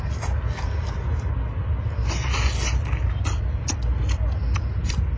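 Shellfish shells being cracked and pulled apart by hand and chewed close to the microphone: a run of short sharp cracks and clicks, busiest in the second half, over a steady low rumble.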